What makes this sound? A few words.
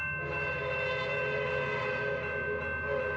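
crossing bell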